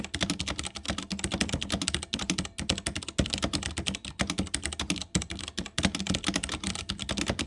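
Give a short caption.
Typing on a Ducky One 2 Mini Year of the Rat hot-swap 60% mechanical keyboard with Cherry MX Brown switches, a bare stainless steel plate and a plastic case: a fast, continuous run of key clacks with a few brief pauses. It sounds okay rather than great, with some resonance that the reviewer puts down to the spacebar stabilizers and the undampened plastic case.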